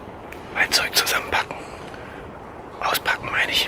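A person whispering: two short whispered phrases, the first about a second in and the second about three seconds in.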